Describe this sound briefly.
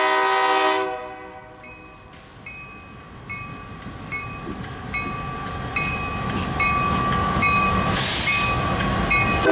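Union Pacific diesel locomotives hauling a freight train pass close by, sounding the multi-chime horn in three blasts.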